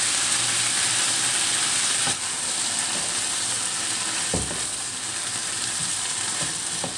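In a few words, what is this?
frying food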